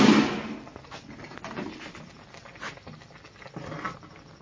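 A pot cover lifted off an aluminium cooking pot with a short metallic clatter, followed by a few light clicks and knocks of a spoon stirring thick groundnut sauce in the pot.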